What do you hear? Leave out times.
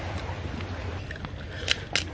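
Cooked sand lobster shells crunching and cracking as they are bitten and chewed.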